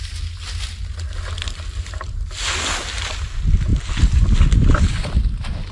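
Wind rumbling on the microphone in an open field, getting much louder about two-thirds of the way in, over crackling and rustling of dry grass and weeds being pulled by a gloved hand.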